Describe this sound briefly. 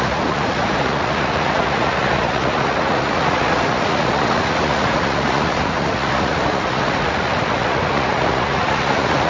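Loud, steady rush of airflow buffeting the onboard camera's microphone as a Phoenix 1600 model glider flies, with no motor tone audible.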